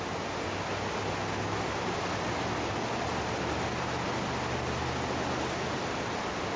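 Floodwater of the Guadalupe River rushing in a steady, loud wash of noise, starting abruptly just after the beginning.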